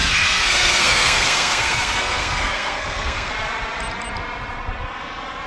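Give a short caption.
Xicoy X-45 model gas turbine in a 3D-printed RC jet flying past: a steady high whine over a jet roar, with a sweeping, phasing sound.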